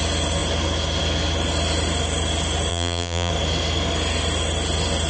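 Insects calling in high-pitched trills, each about a second and a half long, with pauses of about a second between them, three times over.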